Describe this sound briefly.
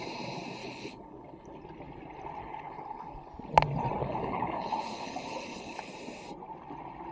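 Scuba diver breathing through a regulator underwater.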